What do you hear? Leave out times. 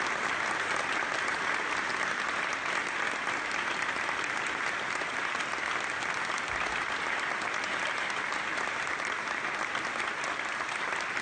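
Concert audience applauding steadily after a choral piece: dense clapping with no break.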